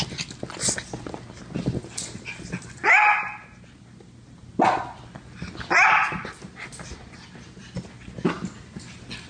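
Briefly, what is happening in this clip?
Japanese Chins barking.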